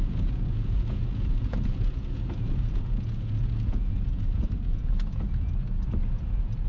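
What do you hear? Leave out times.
Car driving, heard from inside the cabin: a steady low rumble of road and engine noise.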